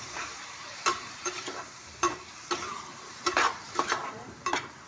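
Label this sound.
stirring pan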